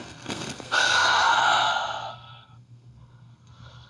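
A person breathes in and then lets out a long, loud sigh about a second in, which fades away over about a second and a half.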